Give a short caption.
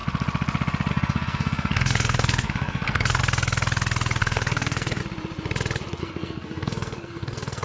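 Coleman CC100X mini bike's 99cc single-cylinder four-stroke engine running steadily.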